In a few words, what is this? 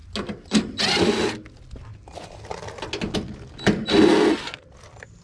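impact driver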